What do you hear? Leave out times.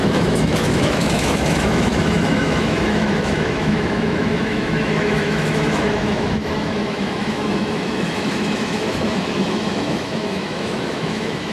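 Container wagons of an intermodal freight train rolling past at close range: a steady loud rumble of steel wheels on the rails, with clicks and clacks as the wheels cross rail joints.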